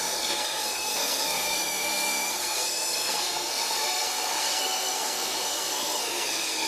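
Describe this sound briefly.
RIDGID R45171 compact table saw with a 15-amp motor running while a pine 2x4 is ripped lengthwise along the fence. The blade cuts steadily through the wood, and its whine dips and recovers in pitch several times as the board is fed.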